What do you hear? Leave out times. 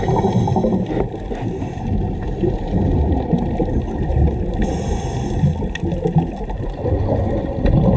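Scuba diver breathing through a regulator, heard underwater.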